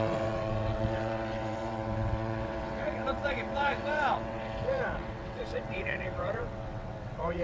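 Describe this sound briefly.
VVRC 20cc gasoline twin engine of a Robin Hood 80 radio-controlled model plane in flight, making a low pass.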